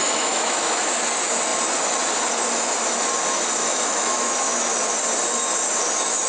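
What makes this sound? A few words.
train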